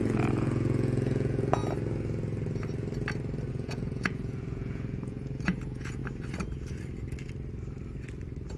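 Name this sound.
engine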